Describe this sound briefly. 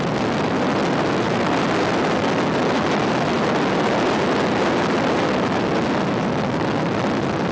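Helicopter in flight: steady, loud engine and rotor noise.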